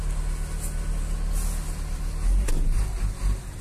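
Mercedes-Benz 1620 truck's turbocharged diesel engine running, heard from inside the cab: a steady low drone that swells louder and rougher for about a second, about two and a half seconds in.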